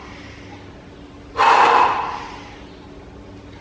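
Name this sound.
breathing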